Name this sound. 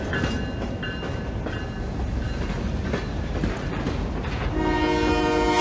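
train horn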